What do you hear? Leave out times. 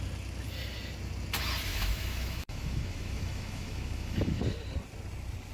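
Steady low rumble outdoors.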